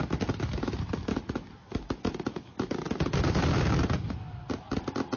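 Fireworks going off: a rapid, irregular run of crackling bangs that builds to a dense, loud volley about three seconds in, then thins out.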